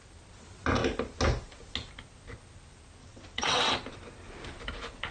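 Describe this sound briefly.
A few light knocks and clicks of a metal shelf bracket and screw against an MDF panel.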